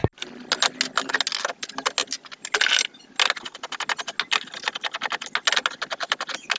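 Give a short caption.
Hands taking the metal front panel off a Stranger PBT-701 amplifier: irregular metallic clicks, clinks and short rattles of screws, knobs and sheet metal.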